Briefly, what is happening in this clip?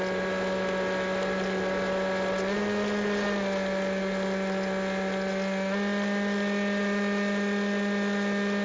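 Electric motor and pusher propeller of an EasyStar RC plane running steadily in flight. Its droning pitch steps up and down a little several times as the throttle is changed.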